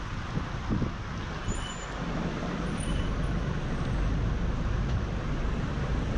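City road traffic and a low wind rumble on the microphone of a scooter-mounted action camera riding through the street, getting a little louder about two and a half seconds in. Two short high squeaks about one and a half and two and a half seconds in.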